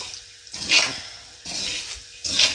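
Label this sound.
spatula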